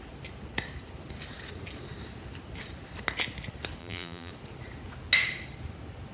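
Plastic spatula scraping pressed eyeshadow out of its pan: faint, scattered scratchy scrapes and clicks, with one sharper click about five and a half seconds in.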